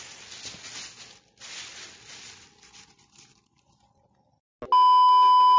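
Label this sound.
plastic bag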